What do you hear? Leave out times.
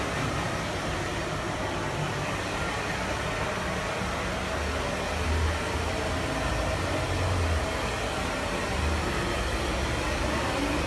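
A hair dryer running steadily, a continuous rushing noise.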